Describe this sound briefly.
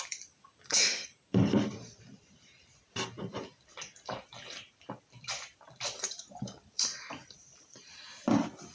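Close-up eating and drinking sounds: chewing and mouth clicks, sips from drink cans, and a few loud sharp knocks against the table.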